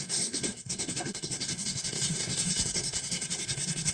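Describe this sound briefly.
Toothbrush bristles scrubbing a wet, rusty iron, in runs of quick back-and-forth strokes.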